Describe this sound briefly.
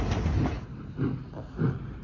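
Passenger coaches rolling close by, wheels clattering over the rail joints.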